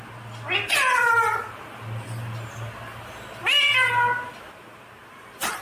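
Ring-necked parakeet giving two meow-like calls, each sliding down in pitch, about three seconds apart.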